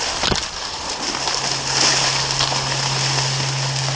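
Dry reeds and cattails rustling as someone pushes through them on foot, with one sharp click about half a second in. A steady low hum starts just over a second in and holds.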